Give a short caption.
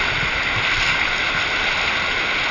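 Shallow river rushing and gurgling steadily over cobbles: the Virgin River in the Narrows.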